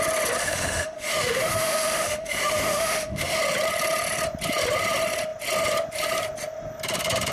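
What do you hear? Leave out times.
Wood lathe running with a steady hum while a hand-held turning tool cuts into a spinning wood blank, giving a continuous rasping scrape, broken by many brief gaps.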